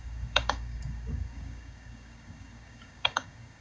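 Computer mouse button clicking faintly, two quick pairs of clicks: one pair about half a second in and another near the end.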